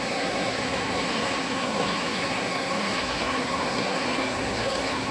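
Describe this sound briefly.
A steady mechanical hum with several constant tones over a noise bed, like a motor or engine running.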